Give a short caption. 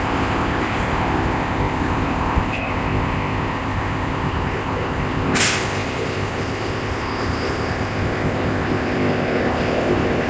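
Steady city street traffic, mostly buses and cars running along the road below.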